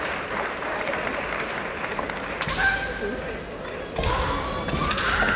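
Kendo bout: sharp clacks of bamboo shinai and a hard stamp of a foot on the wooden floor about three seconds in, then a long, high kiai shout from a fencer starting about four seconds in.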